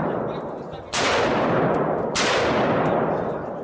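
M4 CQBR short-barrelled 5.56 mm carbine firing two single shots a little over a second apart, each followed by a long echo in the enclosed indoor range.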